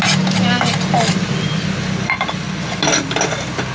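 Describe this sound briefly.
Utensils scraping and stirring in a small saucepan of melted sugar for dalgona candy: a quick run of short scrapes.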